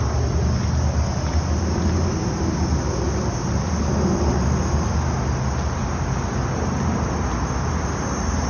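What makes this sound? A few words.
insects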